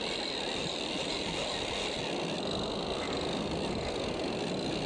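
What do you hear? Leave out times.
Steady rushing noise of wind and ocean surf breaking against the cliff, slightly louder in the later part.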